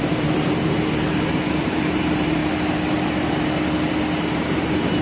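Steady mechanical hum with one constant low tone.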